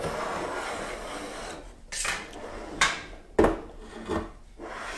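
Plastic wheels of a Barbie Glam Convertible toy car rolling and scraping across a tabletop as it is pushed back and forth: a knock, one long scrape, then several shorter ones.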